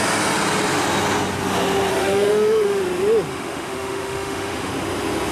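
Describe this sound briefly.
Tour buses and cars passing close by on a winding road, their engines and tyres swelling and fading as each goes past.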